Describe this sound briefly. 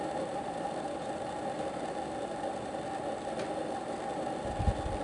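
Steady mechanical hum, like a distant idling engine or a ventilation fan.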